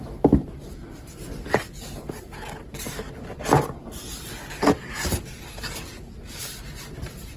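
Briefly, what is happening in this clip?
Unboxing handling noise: the hair dryer and a plastic nozzle attachment lifted out of a cardboard box, with scattered knocks and taps of plastic against card and the wooden table, and soft rubbing of card in between.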